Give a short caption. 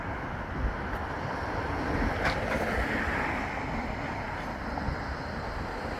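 Wind buffeting the microphone.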